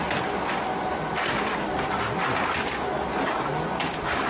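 Container deposit machine running, with irregular sharp clatters of cans and bottles dropping through it over a steady background noise.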